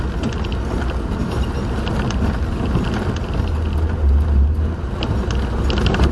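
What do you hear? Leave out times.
Moving car heard from inside the cabin: a steady low road-and-engine rumble with scattered small clicks and rattles.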